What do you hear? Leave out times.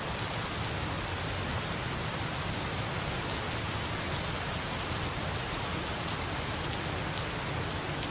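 Heavy rain falling steadily with a constant hiss.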